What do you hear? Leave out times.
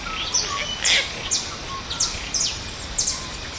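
Forest bird chorus.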